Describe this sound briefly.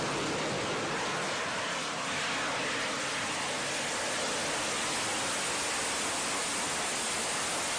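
AV-8B Harrier II's Pegasus vectored-thrust turbofan in hover during a vertical landing: a loud, steady rushing noise with no clear rise or fall.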